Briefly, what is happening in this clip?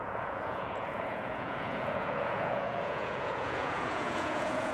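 Embraer ERJ-190-100 airliner's two CF34 turbofans passing low on approach with gear down.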